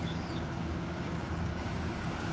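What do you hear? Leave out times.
A steady low motor drone with an even hum, unchanging throughout, and a few faint short high chirps.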